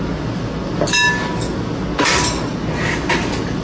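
Glass kitchenware clinking twice, about a second apart, each clink ringing briefly, followed by a faint tick.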